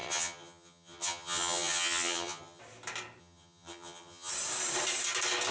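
Tool scraping and rubbing against the sheet-metal base of a gas clothes dryer in several short bursts, as the screws holding the gas burner unit are worked out.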